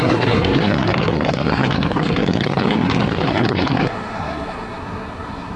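Wind and road noise of a pickup truck driving at highway speed, a steady rushing sound; about three and a half seconds in it cuts suddenly to a quieter, steady road hum inside the cab.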